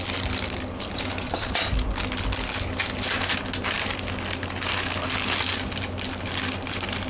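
Plastic zip-lock bags crinkling as they are handled, with screws and metal mounting brackets clinking inside them. A sharper click stands out near one and a half seconds in.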